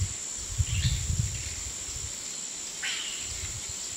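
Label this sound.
bird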